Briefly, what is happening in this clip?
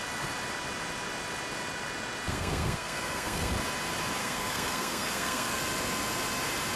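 Homemade foam RC F-22 jet's electric motor whining steadily in flight, heard from on board over loud wind rush.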